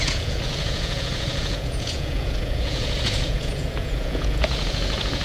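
Wind rumbling on a helmet-mounted camera's microphone, with short rattling bursts of airsoft gunfire. Near the end come crunching footsteps on gravel.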